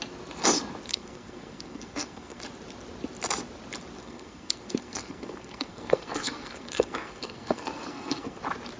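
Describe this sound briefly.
Close-miked chewing and slurping of spicy instant ramen noodles, with many small wet mouth clicks.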